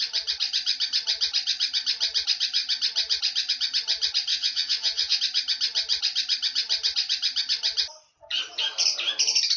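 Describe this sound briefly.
Oriental dollarbird giving fast, harsh chattering calls in a rapid volley.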